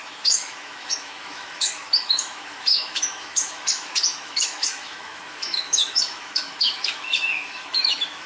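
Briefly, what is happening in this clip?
A caged juvenile male sunbird (kolibri ninja) singing on and off in runs of rapid, thin, high chirps and twitters.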